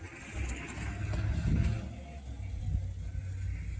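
A car driving by on the street, its engine and tyre noise growing louder through the first couple of seconds and then easing off.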